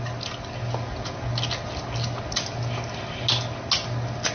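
Scattered wet smacks and clicks of lips and fingers as hot-wing sauce and dressing are licked off, the loudest about three and a half seconds in, over a faint low hum.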